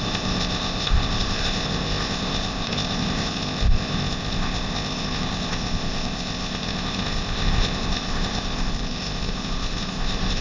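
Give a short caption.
Engine of a 2x2 all-wheel-drive off-road motorcycle running steadily under way.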